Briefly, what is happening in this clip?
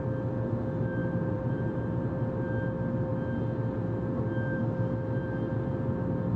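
CNC machining center cutting with flood coolant spraying, running steadily as a dense, even rumble with a steady whine and a higher tone that comes and goes.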